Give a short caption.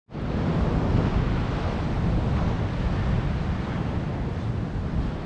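Wind buffeting the microphone over the steady wash of ocean surf on a beach.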